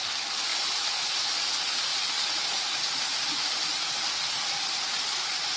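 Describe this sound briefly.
Chopped spring onions and potatoes frying in hot mustard oil in a pan: a steady sizzle that eases slightly as the wet greens cool the oil.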